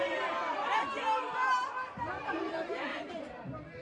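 Several people's voices talking and calling out over one another, untranscribed, most likely spectators or players at a football match.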